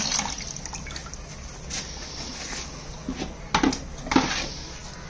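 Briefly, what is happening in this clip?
Cow drinking from a plastic tub of water: irregular wet slurps and sucks.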